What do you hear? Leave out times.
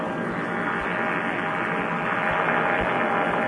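Paramotor trike engine running steadily in flight: an even hum of engine tones that holds without change, sounding thin as if picked up through a headset microphone.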